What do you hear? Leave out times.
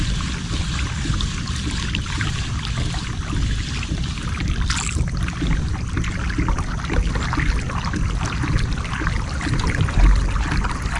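Water lapping against the hull of a fishing kayak.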